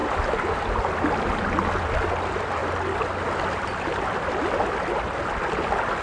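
Small stream running, a steady even rush of water.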